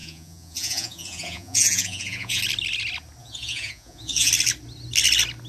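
Budgerigars calling: a run of short, harsh, raspy chirps, about one a second.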